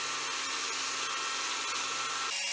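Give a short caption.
Electric pasta machine's motor running steadily as its cutter rollers cut a sheet of egg-noodle dough into thin noodles.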